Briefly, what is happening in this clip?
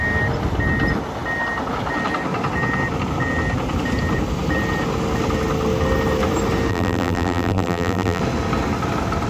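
Komatsu D51PX crawler bulldozer's diesel engine running steadily while it pushes dirt.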